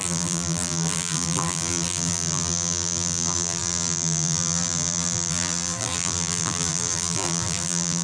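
Tennis ball struck by rackets in a rally: a sharp crack right at the start, then several fainter hits spaced a second or more apart. Under the hits runs a steady high insect buzz and a low steady hum.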